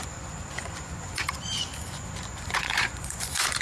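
Hot Wheels blister-pack packaging, plastic bubble and cardboard card, crackling and crinkling as it is pulled open by hand, in irregular sharp crackles that are loudest about one and a half and three and a half seconds in.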